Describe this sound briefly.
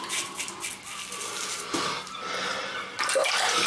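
Rockwell 6S safety razor with a Wilkinson Sword blade on its mildest plate, scraping through three days' stubble in runs of short, quick strokes that give a dry scratching.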